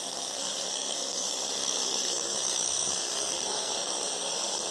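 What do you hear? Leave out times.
Steady, loud hissing noise from shipyard machinery or power tools at work.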